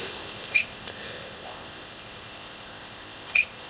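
Fluke 1587 FC insulation multimeter giving two short, high beeps about three seconds apart as its RANGE button is pressed to step the ohms range.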